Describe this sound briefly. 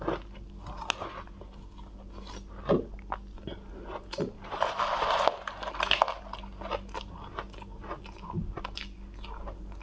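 Biting and chewing soft, powder-coated cotton ice: many small crisp crunches.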